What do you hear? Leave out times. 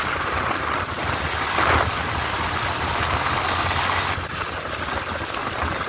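Wind rushing over the microphone of a moving vehicle, with its engine running steadily underneath.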